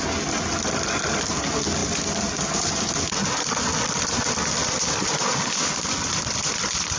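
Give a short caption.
Wildfire burning through trees and brush: a steady rushing noise with dense crackling and popping.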